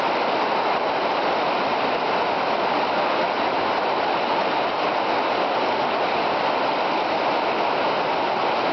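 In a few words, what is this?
rapids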